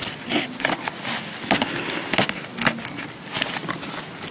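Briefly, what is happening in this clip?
Fingers picking and scratching at the plastic shrink-wrap and tape on a Blu-ray case: scattered small clicks and crinkles.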